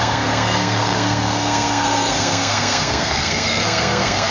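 Engine of a drag-racing wheelie school bus running loud and steady at high power.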